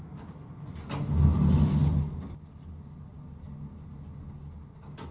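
Elevator doors sliding open: a loud rumble lasting about a second and a half, beginning with a click, over a steady low hum. A sharp click comes near the end.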